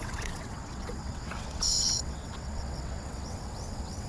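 Insects chirping steadily in high, thin tones, with one louder, short high-pitched buzz about two seconds in.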